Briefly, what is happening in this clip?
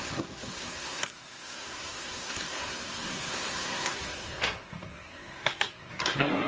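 Torrential rain pouring down in a dense, steady hiss.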